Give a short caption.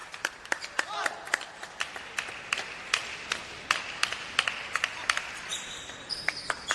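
Table tennis balls clicking off tables and bats, many sharp irregular knocks echoing in a large hall.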